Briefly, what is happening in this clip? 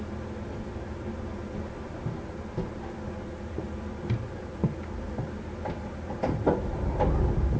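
On board a JR Central 313-series electric train with a Toshiba IGBT VVVF inverter. Several sharp knocks and clunks.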